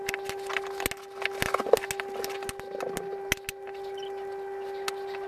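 A metal fork clicking and scraping against a glazed plate as a soft egg-and-mayonnaise filling is stirred, in rapid irregular clicks that stop about three and a half seconds in. A steady hum runs underneath.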